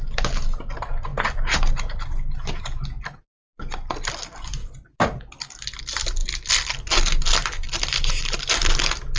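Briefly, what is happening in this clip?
Trading cards and packs being handled and flipped through.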